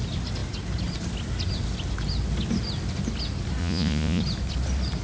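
Birds chirping: many short, quick high calls repeating throughout, over a steady low rumble.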